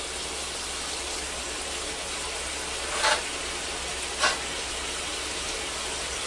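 Sweet potato fries deep-frying in hot oil: a steady sizzle, with two brief louder surges about two and a half and four seconds in. This is the second fry, in reheated oil, to crisp the half-done fries.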